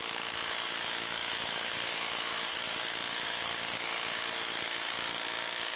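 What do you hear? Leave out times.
Milwaukee M18 Stubby 1/2-inch cordless impact wrench hammering continuously under heavy load as it drives a 10-inch lag screw into a wooden log, a stress test on the motor.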